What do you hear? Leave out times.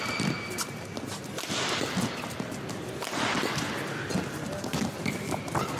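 Badminton rally.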